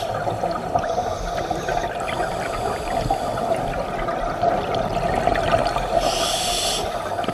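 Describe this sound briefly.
Scuba diver breathing through a regulator underwater.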